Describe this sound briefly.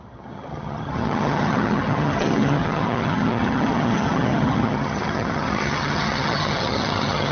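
Road traffic going by.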